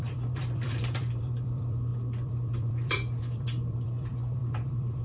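Scattered small clicks and taps of chopsticks and a fork against glass bowls while eating ramen noodles, with faint mouth sounds of eating. One tap about two and a half seconds in is the loudest. Underneath is a steady low hum.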